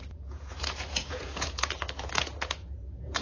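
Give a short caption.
Plastic packaging of a disposable bath towel crinkling and tearing as it is handled and opened.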